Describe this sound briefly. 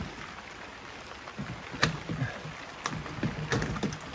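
Stainless steel stovepipe knocking and clicking now and then as it is handled and fitted into place from a stepladder, over a steady hiss.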